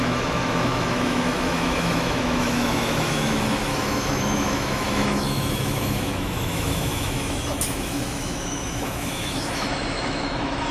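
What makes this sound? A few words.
diesel train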